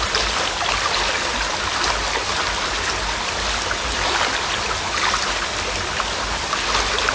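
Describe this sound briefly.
Steady rush of flowing river water, with a low rumble underneath and a few faint clicks.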